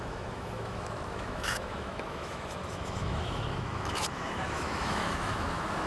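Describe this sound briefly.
Steady low rumble of engines and road traffic.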